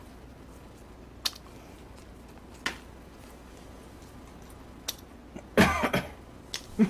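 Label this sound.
cough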